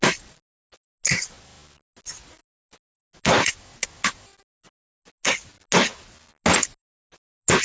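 Computer keyboard keystrokes: about ten separate key taps at an uneven pace, some in quick pairs, with quiet gaps between them.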